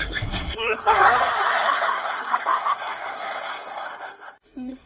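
People laughing: quick, repeated giggling, then after a cut about a second in, a longer stretch of laughter that gradually fades away.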